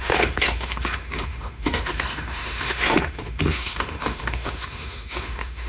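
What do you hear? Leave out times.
Paper banknotes rustling as they are handled and counted, with crinkling from a cash envelope in a ring binder, in short, irregular, soft rustles.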